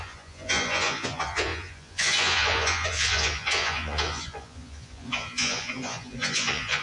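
Hand tools clicking and knocking on the metal underside of a car raised on a lift, with a louder rushing, scraping sound about two seconds in and a steady low hum underneath.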